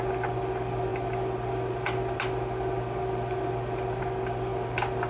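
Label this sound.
hand tool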